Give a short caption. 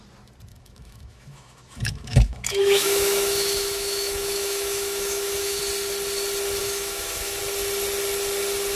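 A power sanding tool working steel. It runs in spells, a steady motor whine under a rough abrasive noise.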